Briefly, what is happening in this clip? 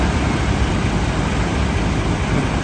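Road traffic on a city street: a steady low rumble and hiss of cars.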